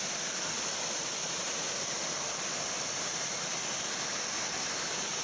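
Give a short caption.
Small woodland waterfall cascading over rock slabs into a pool: a steady rush of falling water.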